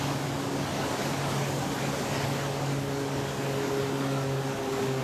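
Ocean surf washing in over rocks, with a steady engine drone underneath that starts at the beginning and shifts slightly in pitch near the end.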